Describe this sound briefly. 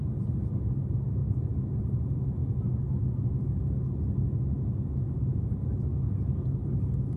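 Steady low rumble of an airliner in flight, engine and airflow noise heard inside the passenger cabin.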